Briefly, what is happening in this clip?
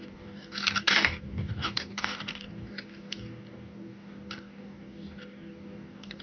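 Hard plastic toy-train parts clicking and knocking as they are handled and snapped together: irregular sharp clicks.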